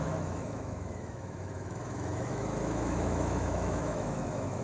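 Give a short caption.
John Deere Gator's gas engine being cold-started on choke.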